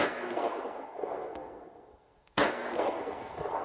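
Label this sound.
revolver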